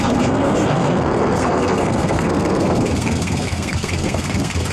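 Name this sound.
boat engine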